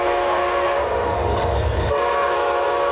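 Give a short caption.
Amtrak passenger train's locomotive horn on approach.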